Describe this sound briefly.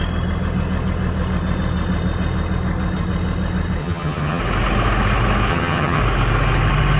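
Fendt 920 Vario TMS tractor's MAN six-cylinder diesel working under load, a steady deep drone with a brief rising whistle just after it starts.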